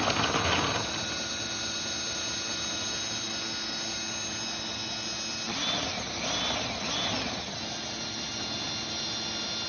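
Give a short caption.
Motor-driven wooden model engine running, a steady mechanical whir and rattle that starts suddenly.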